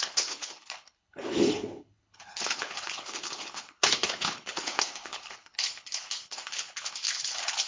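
Paper packet of dry ginger powder being handled and crinkled open over a steel mixer jar: a dense, irregular crackle of paper clicks and rustles with short pauses.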